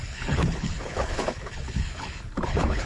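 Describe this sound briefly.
Wind buffeting the microphone and water lapping against the hull of a drifting boat.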